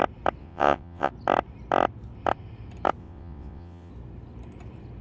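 A freshly landed croaker croaking out of water: about eight short, buzzy grunts in the first three seconds, irregularly spaced, then they stop. The croaks come from the belly muscles drumming against the swim bladder.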